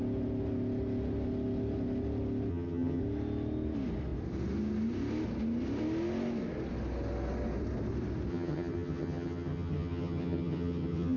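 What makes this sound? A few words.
race car engine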